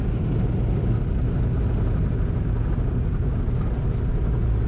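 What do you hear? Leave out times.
Tunnel car wash heard from inside the car's cabin: water spray and cloth wash brushes sweeping over the windshield and body, a steady low rumble.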